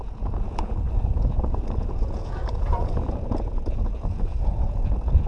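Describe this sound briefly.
Canyon Nerve full-suspension mountain bike rolling over rough trail: a steady low rumble from the tyres and wind.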